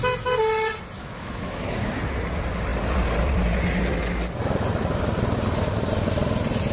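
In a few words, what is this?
vehicle horn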